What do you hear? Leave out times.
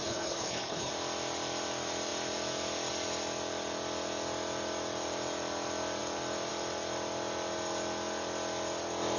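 Portable electric air compressor running steadily: a constant motor hum with a hiss of air.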